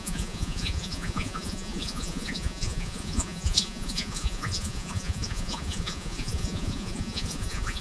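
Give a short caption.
Really old gasoline dripping from a broken valve on an old generator into a plastic drain pan of pooled fuel.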